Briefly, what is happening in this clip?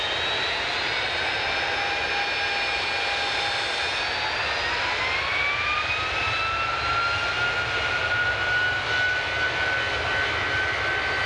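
Jet airliner's turbofan engines spooling up to takeoff power.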